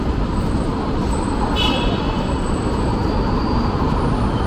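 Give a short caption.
City street traffic: a steady rumble of passing vehicles.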